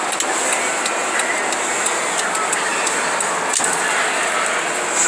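Steady road and tyre noise heard inside the cabin of a Honda Passport driving on a slushy, snow-covered road. Two sharp clicks cut through it, a small one under half a second in and a louder one about three and a half seconds in.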